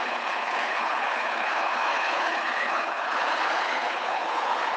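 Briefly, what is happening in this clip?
KiHa E130-series diesel railcar pulling away from the platform, its diesel engine running under power as the train gathers speed and passes close by, with a faint rising whine.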